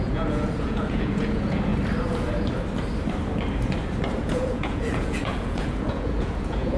Regent's Canal towpath, underneath the bridge on Royal College Street near Camden, London. The sound of a boat passing, runners, birds, baby pigeons and distant chatting.